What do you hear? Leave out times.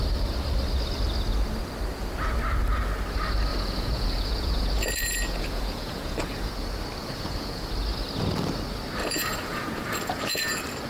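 Falcon bathing in a shallow bath pan.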